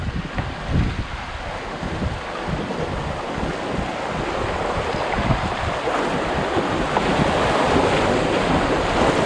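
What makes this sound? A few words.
river rapids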